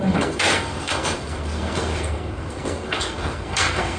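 Several short clicks and knocks of things being handled at a desk, the loudest about half a second in, over a low steady hum.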